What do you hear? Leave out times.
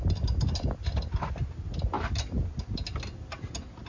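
Scattered light clicks and taps of hands handling parts around a car's engine bay.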